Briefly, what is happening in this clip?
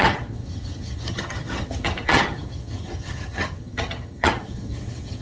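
Kitchen knife scoring slits into whole raw snapper on paper towel over a wooden cutting board: soft scraping and rustling of the blade through skin and paper.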